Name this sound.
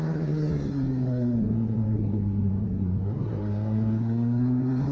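motorcycle engine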